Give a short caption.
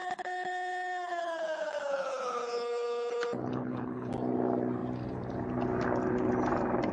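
Recorded emergency alarm audio.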